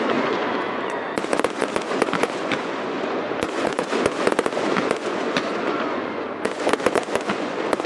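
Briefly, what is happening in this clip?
Aerial fireworks bursting: quick clusters of sharp bangs and pops all the way through, over a constant noisy background.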